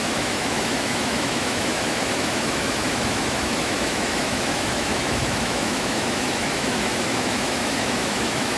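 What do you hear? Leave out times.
Water pouring over a small river weir into the pool below: a steady, even rush of falling water.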